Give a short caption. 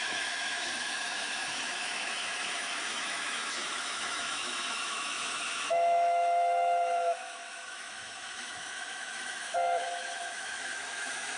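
Steam train with teak coaches rolling past with a steady rushing hiss.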